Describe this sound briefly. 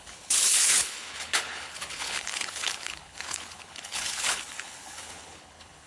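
Ishida DACS checkweigher at work.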